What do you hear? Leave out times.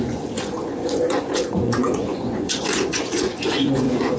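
A person chewing and biting food close to the microphone.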